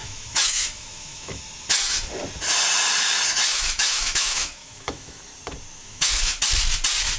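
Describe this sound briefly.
Compressed air from an air blow gun fired in several short hissing blasts into the jets and float-valve passages of a Honda CB750 SOHC four-carburettor bank, checking that the passages are clear.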